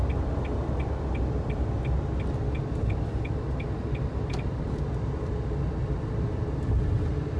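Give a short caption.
Steady road and engine rumble inside a moving car's cabin.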